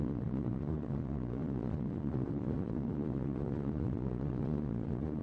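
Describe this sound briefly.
Honda Africa Twin 1100 DCT's parallel-twin engine accelerating hard from a crawl, its pitch climbing through the gears. Rushing wind on the microphone grows louder with speed until it covers the engine at a steady high-speed cruise.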